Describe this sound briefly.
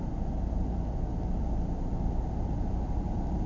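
Car driving steadily, its engine and tyre rumble heard from inside the cabin.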